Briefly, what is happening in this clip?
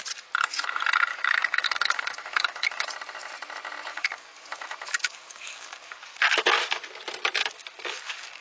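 Hand work on a car's front wheel: metallic clicks, clanks and scrapes as the wheel bolts are undone with a wheel wrench and the scissor jack is cranked.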